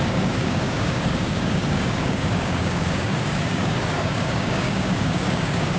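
Steady rushing noise of wind and the ferry's churning wake, heard from the open deck of the moving ferry.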